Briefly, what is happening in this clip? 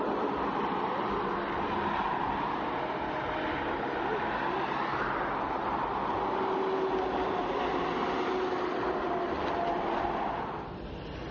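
Highway traffic noise, a loud steady rush with some engine drone, as a heavy-haul truck and the cars around it pass.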